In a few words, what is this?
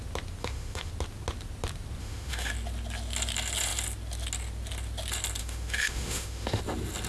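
crafting sounds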